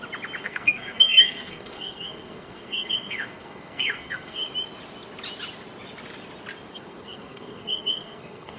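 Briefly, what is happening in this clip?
Small songbirds chirping: short high chirps and quick falling notes.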